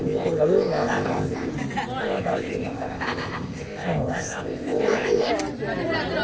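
Several people talking at once: indistinct, overlapping chatter of voices.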